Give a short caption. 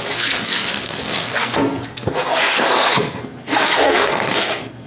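Hand rubbing and squeezing along an inflated long latex balloon, a noisy squeaky rubbing of the latex in long strokes with several short breaks; no pop.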